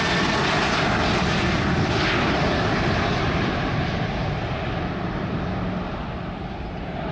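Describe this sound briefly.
Embraer E190-series airliner's twin GE CF34-10E turbofans at takeoff power, growing steadily louder as it rolls toward and past.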